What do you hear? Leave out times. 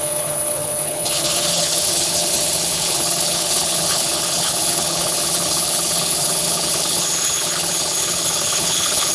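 Myford ML7 lathe running steadily, turning a diamond lapping cup wheel, with a carbide-tipped lathe tool held against the wheel face.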